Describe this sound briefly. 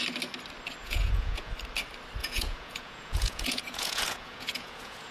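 Oiled fiber and steel clutch plates being slid onto a motorcycle clutch basket and hub: irregular light metallic clicks and clinks as each plate's tabs catch and seat, with a few dull low knocks.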